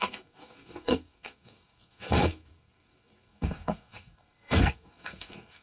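Cardboard boxes and packaging being handled: scattered rustling and scraping with several sharp knocks, the loudest about four and a half seconds in.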